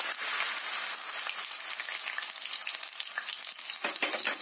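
Wet onion, garlic and ginger paste sizzling and crackling hard in hot oil in a kadhai, starting suddenly as the paste goes into the oil.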